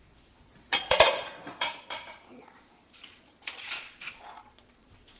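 Cutlery and a ceramic plate clinking and clattering as they are carried and set down with a glass on a counter: a sharp cluster of knocks about a second in, then lighter clinks every half second or so.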